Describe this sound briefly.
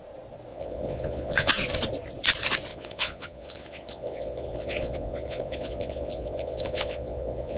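Glossy slime being squeezed, poked and pulled by hand, giving irregular sharp sticky clicks and pops, with a couple of brief pauses.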